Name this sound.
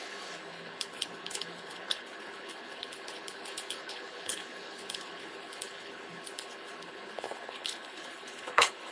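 plastic handling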